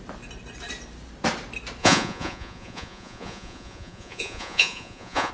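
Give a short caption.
Forks and plates clinking as people eat.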